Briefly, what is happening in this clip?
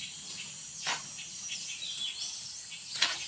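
Steady high-pitched insect chorus, with irregular sharp knocks scattered through it.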